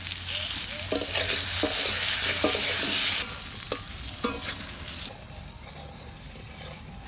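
Potato wedges sizzling in hot mustard oil in a wok while a spatula stirs them, knocking and scraping against the pan several times. The sizzle is loudest from about a second in, then dies down after a few seconds.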